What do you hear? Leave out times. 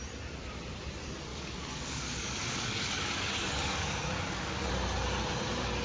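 Road traffic: a vehicle passing on the street.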